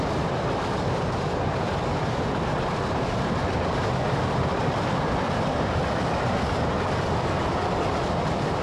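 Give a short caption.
A freight train of empty open steel wagons rolling steadily past, its wheels running on the rails.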